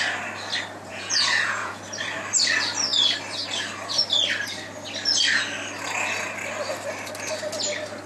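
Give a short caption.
Mongooses giving many short, high-pitched squeaks and chirps, each falling in pitch, during a territorial fight between troops.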